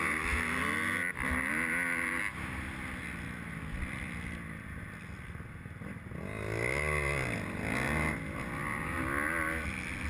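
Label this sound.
dirt bike engine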